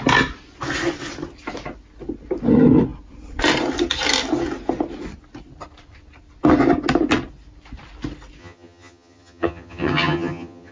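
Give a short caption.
Small handling sounds of tools and wire on a workbench during hand soldering: irregular clicks, taps and brief rubbing.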